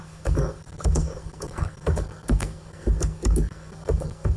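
Computer keyboard typing: a run of about a dozen separate, irregularly spaced keystrokes.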